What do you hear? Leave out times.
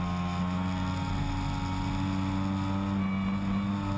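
Electric motor and propeller of a HobbyZone Super Cub RC plane, heard from a camera on the airframe, running steadily under power in flight.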